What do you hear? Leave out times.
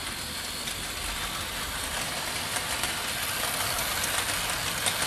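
Hornby OO gauge model train running: a GWR 2721 class pannier tank model pulling a rake of freight wagons, with the small wheels clicking lightly and rapidly along the track.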